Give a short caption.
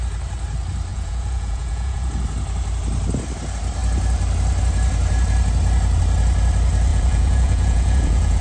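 Honda VFR800's V4 engine idling steadily.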